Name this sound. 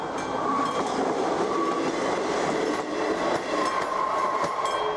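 level crossing bell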